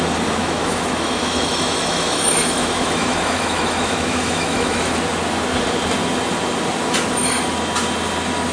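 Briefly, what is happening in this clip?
Hiroshima Electric Railway 800-series tram running between stops, heard from inside the car: a loud, steady low rumble of motors and wheels on the track.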